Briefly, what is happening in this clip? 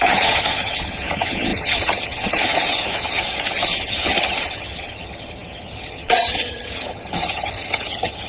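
Napier grass canes being cut and handled among the dry stalks: leaves rustling and scraping, with three sharp cracks.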